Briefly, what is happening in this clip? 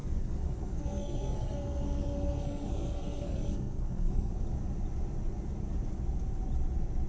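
Steady road and engine rumble of a moving car heard from inside the cabin, with occasional light bumps.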